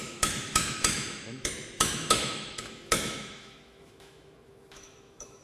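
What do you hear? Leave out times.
Hammer striking a chisel to bend a Land Rover hub's stake washer over the wheel-bearing adjustment nuts. The metallic blows come in several quick runs with pauses between, each blow ringing briefly.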